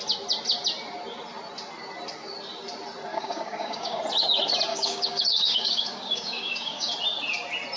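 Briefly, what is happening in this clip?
European robin singing: several high phrases of fast repeated notes and descending trills, with short pauses between them.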